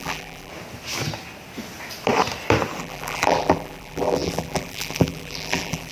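Kitchen items being handled on a table: a few sharp knocks and clicks, several close together in the middle, as containers and utensils are moved and set down, with some soft rustling.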